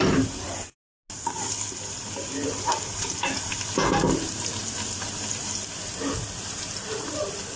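Chopped onion and pieces of fat frying in an aluminium pot, sizzling steadily, with a wooden spoon stirring and scraping against the pot in a few loud strokes, the loudest about three and a half seconds in. The sound cuts out for a moment about half a second in.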